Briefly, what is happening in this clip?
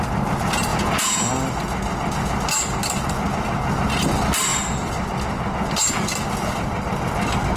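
Dando 4000 cable percussion drilling rig at work.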